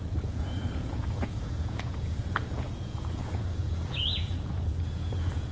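Footsteps on a concrete path, a few scattered clicks, over a steady low outdoor hum, with one short bird chirp about four seconds in.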